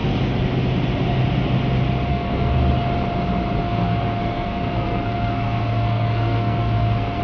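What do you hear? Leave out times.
Steady engine noise from idling vehicles and street traffic, with a low hum.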